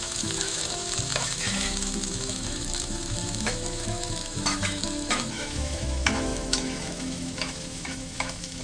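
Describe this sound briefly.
Chopped onion, garlic and vegetables sizzling in hot oil in a non-stick frying pan, with a metal spoon scraping and clicking against the pan as they are stirred.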